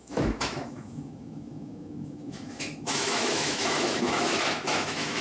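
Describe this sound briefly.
Kitchen handling noise.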